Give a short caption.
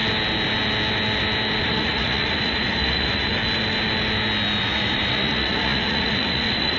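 Electric motor and propeller of an XK DHC-2 Beaver RC plane, heard up close from a camera on the airframe: a loud steady drone with a high whine over a noisy wash.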